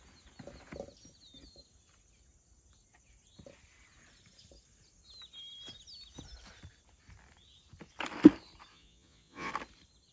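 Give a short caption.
Food packages and a plastic cooler being handled: scattered knocks as things are lifted out and set down.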